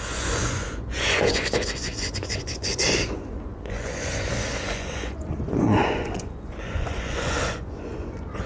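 Fingers mixing rice with prawns in greens gravy on a plate: soft wet squishing and scratchy clicks in patches, with breathing.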